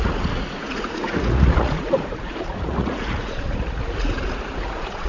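Sea waves washing against shore rocks, with wind rumbling on the microphone in uneven gusts.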